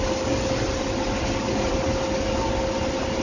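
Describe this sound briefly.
Combine harvester running steadily under load while harvesting soybeans, heard from inside the cab: an even engine and machinery rumble with a steady whine held throughout.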